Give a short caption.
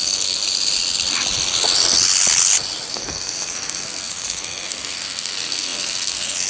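Steady high-pitched insect chorus from surrounding bushland, a shrill drone held on several pitches at once.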